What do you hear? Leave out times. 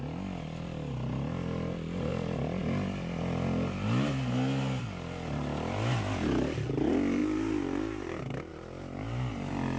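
KTM dirt bike engine revving up and down while being ridden on a dirt trail.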